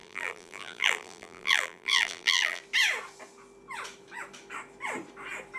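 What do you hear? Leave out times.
A litter of one-week-old Shar Pei puppies squeaking and whimpering in many short, high cries, often several in quick succession.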